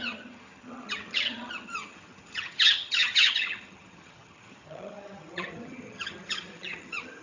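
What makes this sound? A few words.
parrot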